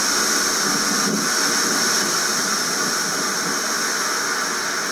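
Strong gusting wind with rain, a steady loud rushing hiss, at gusts the speaker puts at 70 miles an hour.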